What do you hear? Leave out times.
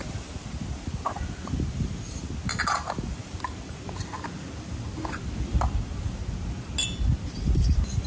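Miniature metal toy plates and pots clinking and tapping against each other as they are handled, a few light metallic clinks at irregular intervals over soft handling noise.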